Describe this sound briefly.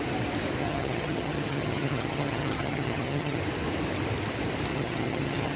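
Shallow mountain stream rushing steadily over rocks in white-water rapids.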